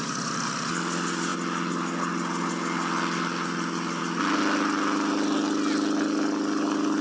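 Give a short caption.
Light helicopter running on the ground.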